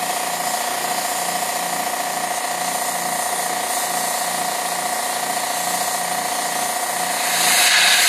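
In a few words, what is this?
airbrush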